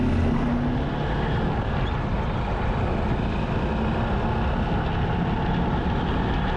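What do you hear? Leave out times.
Steady road traffic and riding noise along a highway: vehicle engine hum, tyre and wind noise.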